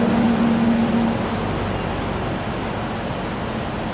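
Steady hiss of outdoor background noise, with a low steady hum that fades out about a second in.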